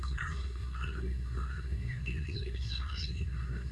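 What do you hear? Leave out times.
Birds chirping faintly in short, scattered calls over a steady low rumble of background noise.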